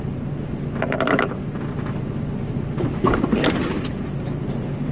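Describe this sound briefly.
Ford Bronco crawling slowly over a rough dirt trail: a steady low engine and drivetrain hum.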